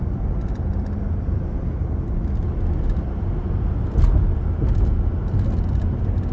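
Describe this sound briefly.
Car cabin noise while driving: a steady low rumble of engine and tyres on the road, with a few faint clicks and rattles.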